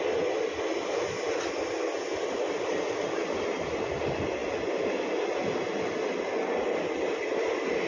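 Passenger train coaches rolling past on the adjacent track: a steady running noise of wheels on rails.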